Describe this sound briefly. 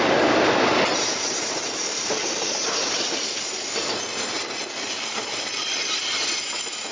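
BNSF intermodal train of trailers on flatcars rolling past, wheels rumbling on the rails while the flanges squeal in high, thin tones.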